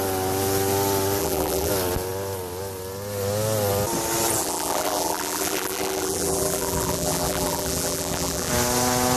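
Gas string trimmer engine running while cutting grass, its pitch wavering with the throttle. It eases off briefly about two and a half seconds in, then runs higher and steadier for the rest.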